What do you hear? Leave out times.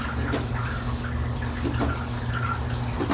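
Juvenile Nile monitor lizard eating a toad: a few short, wet, sharp clicks from its jaws.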